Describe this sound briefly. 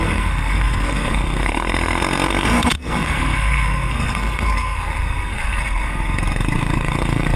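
Yamaha YZ250 two-stroke dirt bike engine heard from on the bike, revving up and falling back with the throttle as it rides a rough trail.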